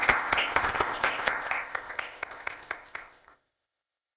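Audience applause with many hands clapping, thinning out and fading away about three seconds in.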